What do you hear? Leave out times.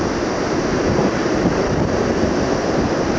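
Wind blowing across the microphone: a steady, rough noise, heaviest in the low end, with no distinct events.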